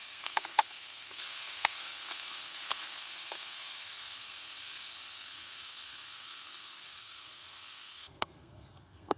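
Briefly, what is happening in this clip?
Baking soda and vinegar foam fizzing: a steady high hiss with scattered sharp pops of bursting bubbles.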